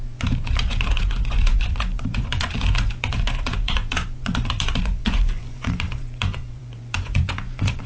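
Typing on a computer keyboard: an unbroken run of key clicks at an uneven pace, several a second.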